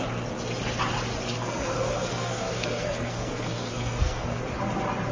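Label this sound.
water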